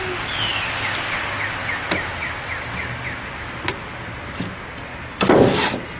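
A toddler's hands on a pickup truck's side window glass: a run of quick, high, falling squeaks, a few light taps, and about five and a half seconds in one loud thump. A brief child's vocal sound comes at the very start.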